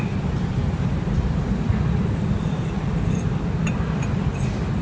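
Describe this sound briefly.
Two ceramic mugs touching as they are turned together in the hand.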